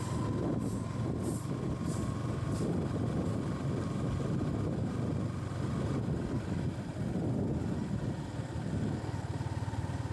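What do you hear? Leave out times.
Small motorcycle engine running steadily while riding slowly, its whine shifting a little in pitch.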